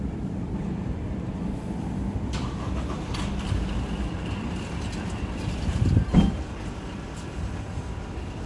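Street ambience with a steady low rumble of road traffic and a few light clicks. A louder thump comes about six seconds in.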